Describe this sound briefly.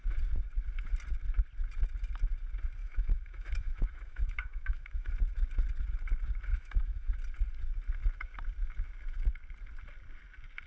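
Wind buffeting the microphone of a camera on a mountain bike riding over a rough dirt and gravel trail, with the bike rattling and clicking over the bumps and a steady hiss.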